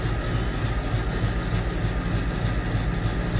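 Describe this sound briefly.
Diesel locomotive's engine running steadily, a low, even hum with a fine regular pulse.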